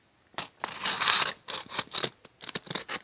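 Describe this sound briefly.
Knife blade scratching and scraping along the edge of a mailer package as it is cut open, in irregular scratchy strokes.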